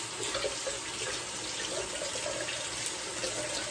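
Sink tap running steadily while a small spoon is rinsed under the stream.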